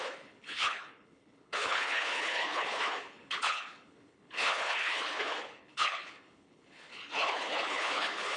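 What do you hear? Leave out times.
A hand-held block rubbed and scraped over a gritty, dust-covered floor: long stretches of steady scraping broken by pauses.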